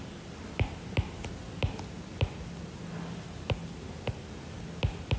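About ten sharp, irregularly spaced clicks of a stylus tip tapping on a drawing tablet as a chemical structure is written stroke by stroke.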